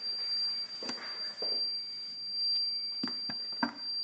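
TTK FG-SYS leak detection panel's alarm buzzer sounding one steady high-pitched tone, signalling a liquid leak detected on sense cable 2. A few light knocks of handling sound over it.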